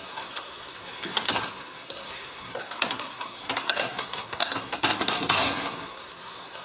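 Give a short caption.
Wooden spatula stirring wet leafy greens and tomato pieces in a clay pot, scraping and knocking against the pot in irregular strokes.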